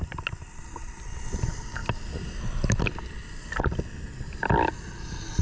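Underwater audio from a diver's action camera: a low muffled rumble of water on the housing, broken by about half a dozen sharp knocks and clicks, with a short rasp about four and a half seconds in.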